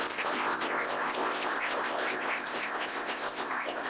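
Audience applauding, many hands clapping steadily at once.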